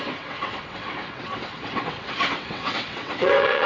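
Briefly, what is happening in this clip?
Pere Marquette 1225, a 2-8-4 Berkshire steam locomotive, blowing its chime whistle in the grade-crossing pattern: long, long, short, long. From the short blast on.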